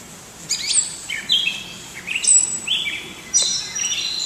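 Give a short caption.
Songbirds singing in the trees.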